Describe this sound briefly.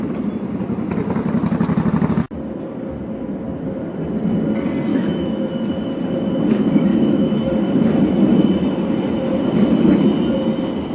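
Helsinki trams running on street track, a steady low rumble of the wheels on the rails with a thin high squeal from the wheels on curved track.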